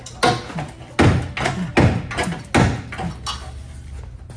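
Sharp knocks and rattles of a bent front-end body part on a crash-damaged Toyota 86 being wrenched and struck loose by hand. The four loudest knocks come about a second apart, with smaller knocks between them, and they die away near the end.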